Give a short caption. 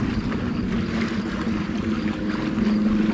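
Steady hum of a small boat's electric trolling motor holding the boat in position, with a light wash of water and a few faint ticks.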